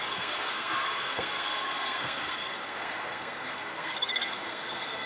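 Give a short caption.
Insects chirping in steady high trills.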